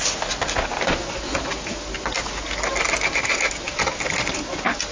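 Scattered light clicks and taps of hands handling a laptop's plastic base and small tools, faint and irregular.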